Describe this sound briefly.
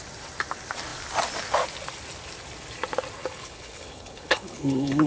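Fried eggs sizzling in a frying pan, with scrapes and clicks of a wooden spatula working under the eggs and sliding them onto an enamel plate.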